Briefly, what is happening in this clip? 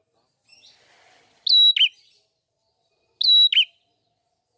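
A red-headed prenjak (a small songbird) calling.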